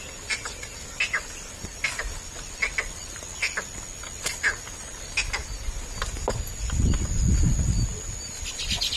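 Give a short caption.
Outdoor field ambience: birds chirping in short, quick, falling calls over a steady high-pitched insect drone.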